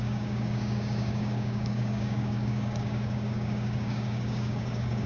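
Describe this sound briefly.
Steady low mechanical hum of room machinery running without change, with faint scratching of a graphite pencil tracing on tracing paper.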